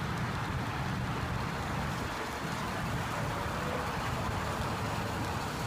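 Steady low rumble of street traffic and idling vehicles, with no distinct bangs or pops.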